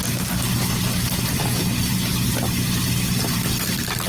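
Clear plastic toy packaging crinkling and clicking in the hands, in scattered small crackles that grow busier near the end, over a steady low hum.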